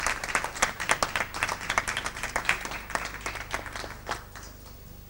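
An audience applauding: many hands clapping, thinning out and dying away about four and a half seconds in.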